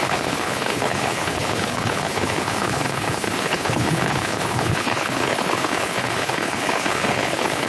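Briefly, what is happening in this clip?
Heavy rain falling steadily on a tent, a dense, loud, unbroken patter of drops.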